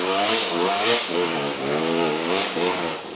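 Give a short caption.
Dirt bike engines revving hard as the bikes climb a steep dirt trail, the pitch rising and falling with the throttle.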